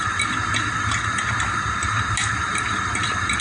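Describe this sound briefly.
A fork clicking and scraping against the inside of a ceramic bowl while beaten egg is scraped out into a frying pan: irregular sharp clicks, sometimes several in quick succession, over a steady background hiss.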